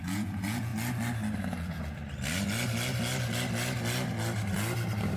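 Off-road vehicle's engine revving up and down again and again under load. A hiss grows louder about two seconds in.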